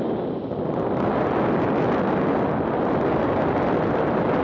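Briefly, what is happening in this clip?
Loud, steady wind rush buffeting the microphone of a motorcycle riding at highway speed.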